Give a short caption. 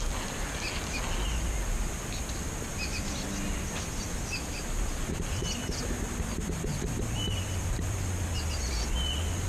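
Small birds chirping on and off, short high calls scattered over a quiet outdoor background.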